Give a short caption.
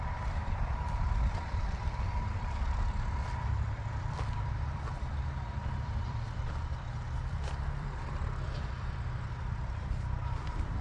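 A steady low engine rumble with a faint even whine above it, holding level without revving.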